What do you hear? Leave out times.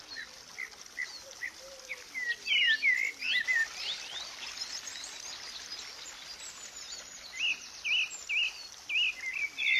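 Birds chirping and singing: clusters of short, quick calls with pauses between them, over a faint steady background hiss.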